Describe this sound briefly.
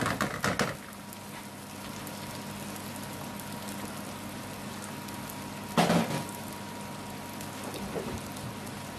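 Chopped onion and bay leaves frying in ghee in a metal frying pan.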